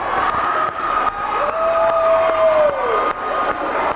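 Crowd cheering and clapping in a gym after a last-second basket, with one long shout held from under halfway through to near the end, falling in pitch as it stops.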